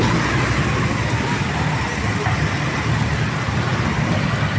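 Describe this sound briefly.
Steady road traffic noise from passing vehicles, a low rumble with no break.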